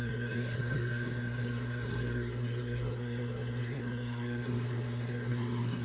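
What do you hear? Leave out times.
Microwave oven running: a steady low hum.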